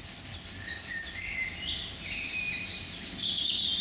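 Small birds singing, a continuous string of short, changing high phrases, one louder near the end, over a low steady background rumble.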